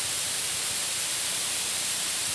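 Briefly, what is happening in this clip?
Steady hiss from an old videotape transfer, strongest in the highs, with a faint low hum underneath.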